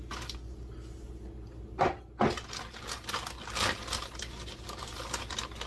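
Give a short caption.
A glass bowl set down on a counter with two sharp knocks.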